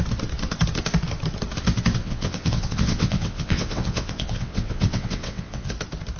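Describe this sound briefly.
Typing on a laptop keyboard.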